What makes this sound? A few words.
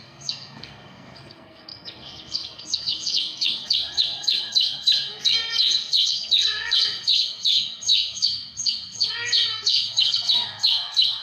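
chick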